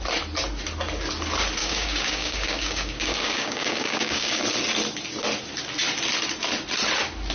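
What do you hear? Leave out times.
Clear plastic protective film crinkling and crackling as it is peeled off the front panel of a split air conditioner's indoor unit. Scattered sharp crackles run throughout.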